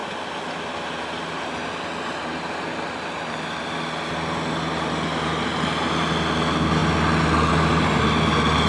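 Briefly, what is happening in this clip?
Farm tractor's diesel engine running steadily under load as it drives a rotary tiller through wet paddy mud, growing louder as it comes closer.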